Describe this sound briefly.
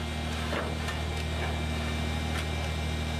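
Crane engine running steadily with a deep, even hum while a suspended reef module is lowered onto a piling.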